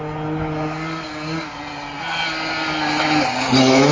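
Small youth ATV (quad bike) engine running at a steady pitch with small shifts in throttle, growing gradually louder. A man's voice cuts in near the end.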